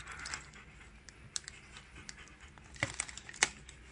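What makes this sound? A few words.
plastic bag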